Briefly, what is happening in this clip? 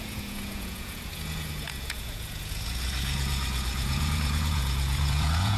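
Land Rover Discovery V8 engine labouring up a steep, slippery dirt-and-rock climb.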